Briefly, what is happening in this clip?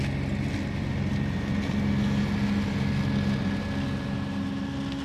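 Yanmar FX215 compact tractor's diesel engine running under load, driving a tractor-mounted flail mower (mulcher) that chops standing corn stalks.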